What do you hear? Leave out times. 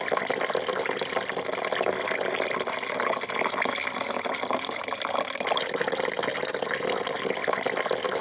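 A thin stream of coffee pouring steadily into a porcelain cup, splashing and trickling into the coffee already in it.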